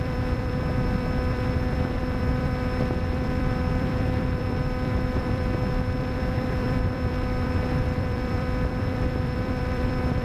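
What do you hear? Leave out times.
Electric motor and 10x6 folding propeller of an FX-61 Phantom flying wing running at steady cruise throttle, heard on board: a steady buzzing hum over wind rush, its pitch stepping slightly a few times.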